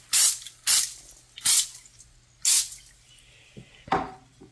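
Aerosol cooking-oil spray can giving four short sprays, about half a second to a second apart, as the wrench is coated with oil. A sharp knock about four seconds in is the loudest sound.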